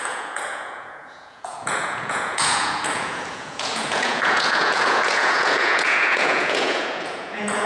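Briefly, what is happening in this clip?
Table tennis ball clicking off paddles and table in rallies, as a run of short sharp ticks, with two long stretches of louder voices and noise from the hall.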